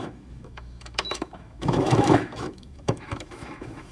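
Domestic sewing machine running in a short burst about two seconds in, with sharp mechanical clicks before and after: backstitching to lock the end of a seam in felt.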